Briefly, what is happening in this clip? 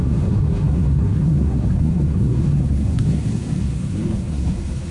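Car driving on a wet dirt road, heard from inside the cabin: a steady low rumble of engine and tyres.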